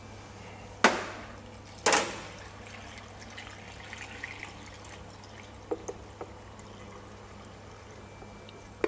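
Vinegar-and-water pickling brine poured from a plastic measuring jug into a large glass jar of pickles, with two sharper splashes about a half and one and a half seconds in.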